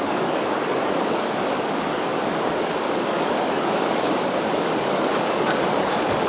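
Running water from a stream making a steady rushing noise, with a few faint ticks near the end.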